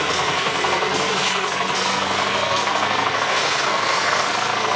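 Scania R580's 16-litre V8 diesel with straight pipes, pulling a full load, heard from inside the cab. The engine note holds steady at an even speed.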